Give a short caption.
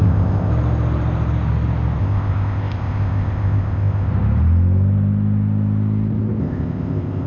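Diesel engine of an EJ&E SD38-3 road-switcher locomotive running at low throttle.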